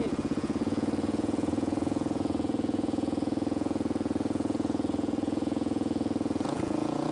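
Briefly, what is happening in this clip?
Motorcycle engine idling with a steady, fast pulse.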